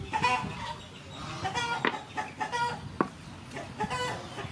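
Chickens clucking in four short bouts, with two sharp knocks from a wooden pestle in a wooden mortar.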